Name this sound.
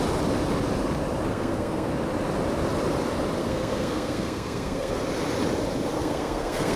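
ocean surf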